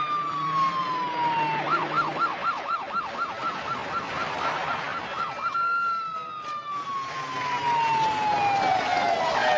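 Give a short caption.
Police car siren. A slow wail falls in pitch.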